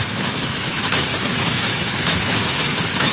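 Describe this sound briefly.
Train running on the rails: a steady rumble with irregular sharp clicks and clacks from the wheels.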